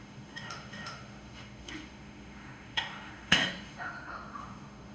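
An aluminium cake tin and a ceramic plate clinking and knocking together as the plate is laid over the tin and the two are flipped to turn out a steamed pudding. There are a few light taps at first, then a sharp click about three seconds in and a louder clink half a second later that rings briefly.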